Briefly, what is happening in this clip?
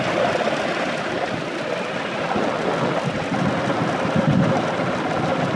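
Racing wheelchair rolling fast downhill on wet asphalt: a steady rush of tyre hiss and wind noise.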